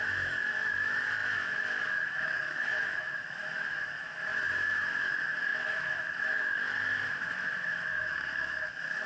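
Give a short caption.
Off-road motorcycle engine heard from on board, its note rising and falling as the throttle opens and closes, with a steady high whine over it.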